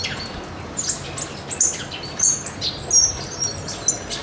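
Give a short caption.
Hawfinches and tree sparrows calling as they feed at a bird feeder: a steady stream of short, high-pitched chirps and sharp ticking calls, overlapping and irregular.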